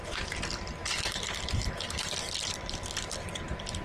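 Putty with foam beads mixed in being squeezed and kneaded by hand, giving a dense, irregular run of small crackles and clicks.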